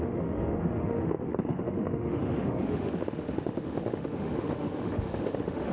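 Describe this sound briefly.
New Year's Eve fireworks going off: a dense, continuous crackle and popping of many sharp cracks over a steady low rumble.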